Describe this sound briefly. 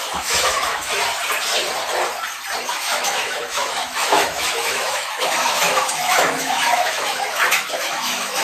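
Water in a full bathtub being stirred by hand, sloshing and splashing continuously.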